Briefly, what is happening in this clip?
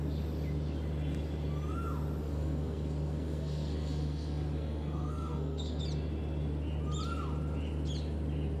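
Small birds chirping.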